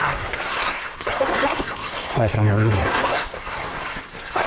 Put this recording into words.
We are exploring a flooded underground mine. In first, we cross a tunnel with few water (0:00 to 19:00 mn) and after we are going deep to the end of the mine with boats. It's a completely unknown place. The end is swimming in a deep cold 4 meters deep water, a quite dangerous activity. Because of harsh conditions, the recorder stopped recording. So unfortunately it's an incomplete recording.